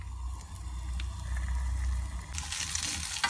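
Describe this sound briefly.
Cubes of fresh pork fat (salo) sizzling in a hot grill pan as they begin to render, with a spatula turning the pieces.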